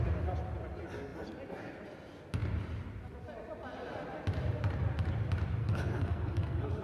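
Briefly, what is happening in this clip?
A basketball bouncing on a hardwood court amid players' shouts and calls, in a large, mostly empty arena.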